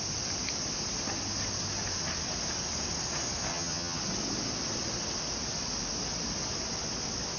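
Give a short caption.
Steady high-pitched drone of insects calling.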